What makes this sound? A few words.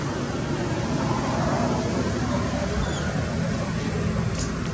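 traffic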